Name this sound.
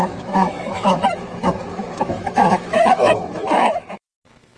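rabbit digging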